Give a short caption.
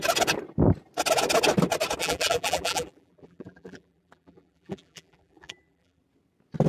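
Metal scraping and rattling from a General Electric air conditioner being taken apart for scrap.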